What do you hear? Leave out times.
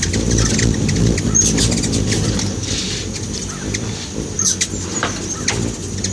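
Hummingbirds at a feeder chittering in flurries of quick, high, squeaky chips, with the whir of their wings as they dart past.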